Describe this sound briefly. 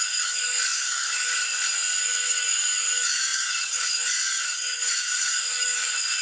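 ATIKA BS 205 bandsaw, its 370-watt motor driving the wheel directly, running steadily with a high whine while the blade cuts small pieces of thin plywood.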